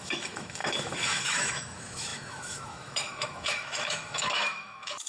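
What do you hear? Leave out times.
Loose steel spacers clinking and scraping against each other as they are handled and stacked on a hydraulic shop press: a run of sharp metallic clinks with a short scrape in between.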